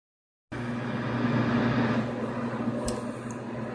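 Yaesu FT-890 HF transceiver's speaker giving out steady static hiss from a band with no signals on it, only noise. The hiss starts just under a second in, with a single short click about three seconds in.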